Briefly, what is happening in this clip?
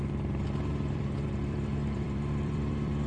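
Off-road vehicle engine running steadily as it is ridden, its pitch shifting a little with the throttle.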